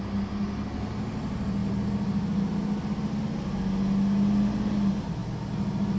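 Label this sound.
bus engine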